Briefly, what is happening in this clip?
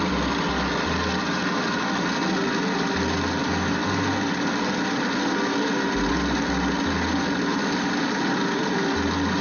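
Motor-driven shaker mechanism of a prototype laboratory shaker-incubator running: a steady mechanical hum over an even hiss, which starts suddenly at the outset.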